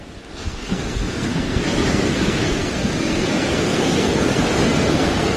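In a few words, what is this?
ocean waves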